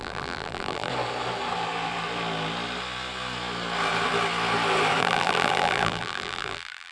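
Handheld corded electric power tool switched on and cutting into the edge of the ceiling, a steady motor whine that gets louder and harsher as it bites about three and a half seconds in, then switched off and winding down near the end.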